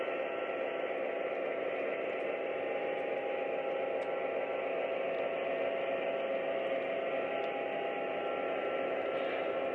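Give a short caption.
Atlas O 3-rail EMD F7 diesel locomotives' onboard sound system playing the diesel engine running under way, a steady drone through the model's small speaker, with the train rolling on the track.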